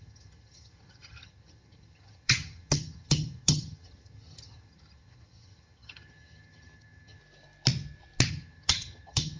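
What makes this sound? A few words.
stone cracking walnuts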